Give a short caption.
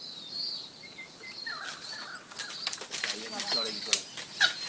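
Birds chirping steadily in the background, many short high calls repeating.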